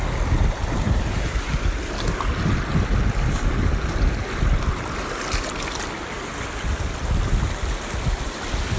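Wind buffeting the phone's microphone over the steady rush of river rapids, with water splashing about five seconds in as a fish is released by hand into the shallows.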